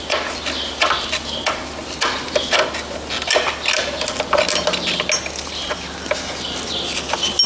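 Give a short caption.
Irregular sharp metallic clicks and taps from hand work with tools on the engine front, around the power-steering pump pulley, over a faint steady hum.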